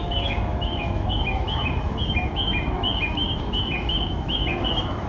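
Bird chirping: a fast, regular run of short high chirps alternating between a higher and a slightly lower note, about four a second, stopping shortly before the end.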